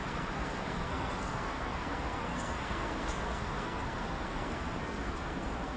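Steady road-traffic noise and metro-station ambience coming in through an open station exit, with a faint high tick every second or so.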